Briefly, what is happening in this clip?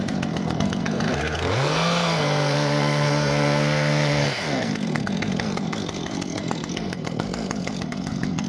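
Husqvarna two-stroke chainsaw running.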